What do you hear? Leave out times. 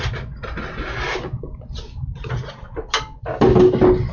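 Scattered light clicks and taps.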